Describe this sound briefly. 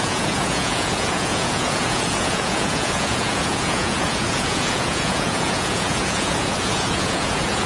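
Floodwater pouring over a fall and churning below: a steady, dense rushing noise that does not change.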